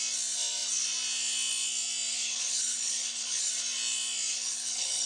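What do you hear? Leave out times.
Bench grinder running with the steel edge of a lawn mower blade held against the grinding wheel, sharpening it: a steady motor hum under continuous grinding.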